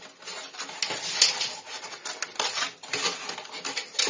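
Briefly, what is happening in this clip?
Hands rubbing and bending sheets of XPS foam board.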